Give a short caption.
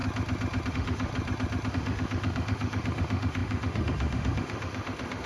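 Kubota ZT155 walk-behind tractor's single-cylinder diesel engine running steadily.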